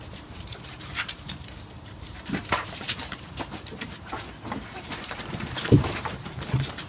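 Border Collie puppies scuffling and play-fighting on a dog mat: scattered scratches and rustles, with a few soft thumps about two and a half, five and a half and six and a half seconds in.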